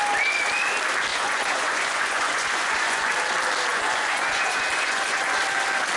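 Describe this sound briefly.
Live theatre audience clapping steadily.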